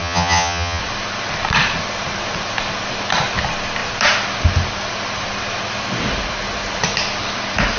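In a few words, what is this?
computer keyboard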